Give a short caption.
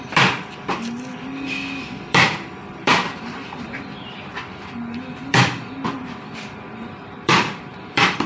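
A ball being bounce-passed back and forth on a paved surface.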